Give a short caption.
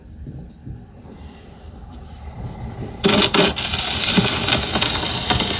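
Phonograph starting a Victor 78 rpm shellac disc.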